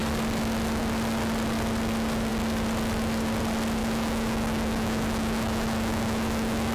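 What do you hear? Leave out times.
Blade 360 CFX electric RC helicopter heard through its own onboard camera: a loud motor-and-rotor hum held at one steady pitch, buried in heavy wind rushing over the microphone.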